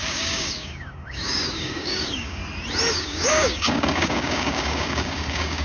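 80mm electric ducted fan of an FMS Rafale model jet whining in flight, its pitch sweeping up and down several times. A sharp click about three and a half seconds in.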